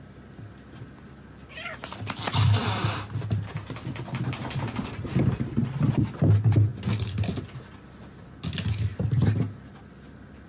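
A cat growling and yowling in several bouts starting about one and a half seconds in, the first opening with a hiss: a defensive warning to a Jack Russell terrier puppy pestering it in its bed.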